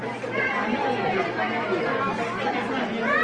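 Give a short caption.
Background chatter of many diners' voices in a restaurant dining room, over a low steady hum.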